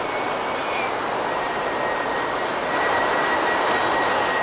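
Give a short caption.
Twin electric ducted fans of a Freewing A-10 model jet whining steadily in flight, over a broad airy rush.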